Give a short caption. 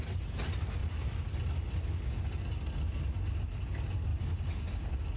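Scania N230UD OmniCity double-deck bus's five-cylinder diesel engine running steadily as the bus drives along, heard from inside the passenger saloon, with a low growl.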